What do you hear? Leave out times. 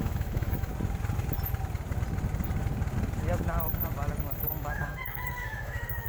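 Steady low rumble of handling noise on the moving camera's microphone.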